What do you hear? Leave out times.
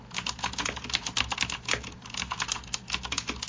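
Touch-typing at about 50 words per minute on a Das Keyboard III Ultimate with clicky Cherry MX Blue switches, plate-mounted, with thin ABS blank keycaps: a dense, fast stream of key clicks broken by a few brief pauses.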